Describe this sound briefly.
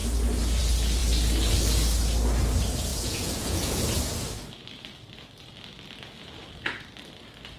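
Shampoo solution sprinkling from a watering can's sprinkler head onto a soaked rug, a steady spray of water.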